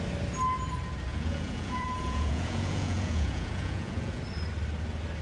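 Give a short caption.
City bus riding through traffic, heard from on board: steady engine rumble and road noise.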